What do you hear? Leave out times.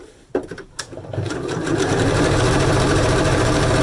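Janome domestic sewing machine running steadily, basting through a fabric panel and batting.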